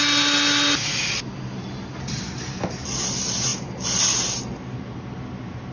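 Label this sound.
electric motor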